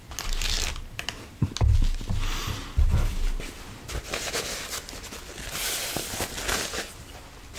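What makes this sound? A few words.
paper napkin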